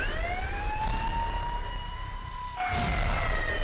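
Siren wailing over a heavy low rumble: one long rising wail, cut off abruptly about three seconds in and followed by a falling wail.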